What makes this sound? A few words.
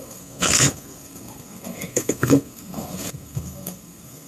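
camera shutter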